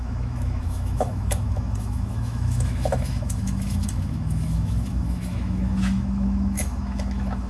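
Scattered light clicks and knocks of an ignition coil being pushed back into place on a BMW B58 engine, over a steady low hum.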